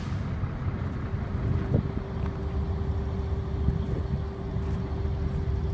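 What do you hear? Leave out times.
Diesel locomotive engine idling with a steady low rumble.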